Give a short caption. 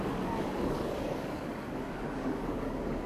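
Iyotetsu streetcar running along street track, wheels rumbling and clacking over the rails with a ringing tone.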